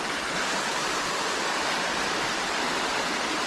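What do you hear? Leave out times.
A shallow, stony river running over a riffle: a steady rush of flowing water.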